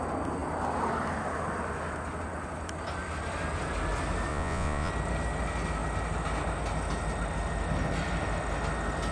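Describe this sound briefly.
Freight train of tank cars and covered hopper cars rolling past at low speed, steel wheels clicking over the rail joints under a steady rumble.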